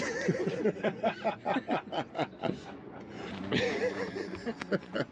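People laughing and chuckling, in quick repeated bursts, with a few indistinct voices.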